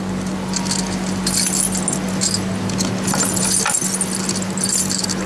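Light metallic jingling of small metal pieces in short irregular bursts as a woman moves and rises, with two soft knocks about two-thirds through. A steady low hum runs underneath.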